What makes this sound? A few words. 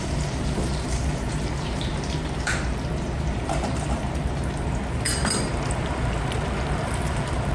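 deep frying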